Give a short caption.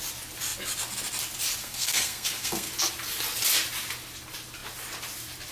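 Desk handling noises: a few sharp clicks and knocks and light paper sounds as a cut-out paper table is set down and pressed onto a notebook page, over a steady low hum.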